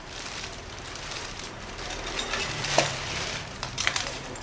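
Clear plastic bag crinkling and rustling as a floor air pump is pulled out of it, with a sharp crackle about three seconds in and a few more just after four seconds.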